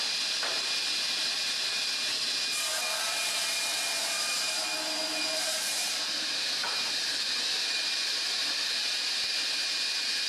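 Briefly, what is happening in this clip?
Sliding table panel saw running idle while the board is set up, with no wood being cut: a steady hiss with a high whine.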